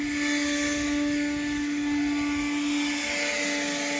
Sound effects > Other mechanisms, engines, machines
TOOLPowr-Samsung Galaxy Smartphone, CU Bauer 20V Leaf Blower, Blowing Sawdust Away Nicholas Judy TDC
A Bauer 20V leaf blower blowing sawdust away. No leaf elements.
away, blow, leaf-blower, Phone-recording, sawdust